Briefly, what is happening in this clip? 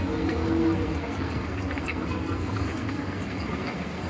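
Water from the outlet spout of a homemade aquarium filter pouring steadily back into a plastic-tub goldfish tank, with small drips and splashes, over a low steady hum.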